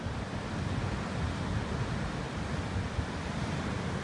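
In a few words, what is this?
ocean waves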